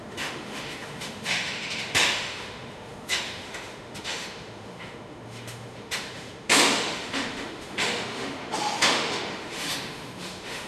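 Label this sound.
welder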